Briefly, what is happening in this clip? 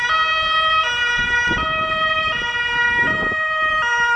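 Two-tone sirens of German fire-service vehicles on an emergency run, switching steadily back and forth between a high and a low note, with traffic noise underneath.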